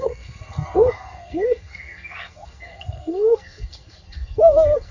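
Short animal calls, each rising or wavering in pitch, repeated about every half second to a second.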